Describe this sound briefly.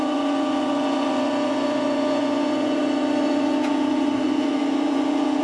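Clark horizontal baler's hydraulic power unit running: a 7.5-hp three-phase electric motor drives the hydraulic pump, giving a loud, steady hum of constant pitch as the platen ram makes its reverse stroke.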